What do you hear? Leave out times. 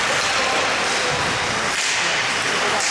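Ice hockey rink ambience during play: indistinct chatter from spectators over a steady hiss.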